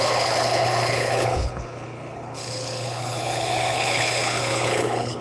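Wood lathe running with a steady hum while a turning chisel cuts across the end of a spinning wooden cylinder to square it. There are two cuts: one of about a second and a half, a short pause, then a second of about three seconds that stops near the end.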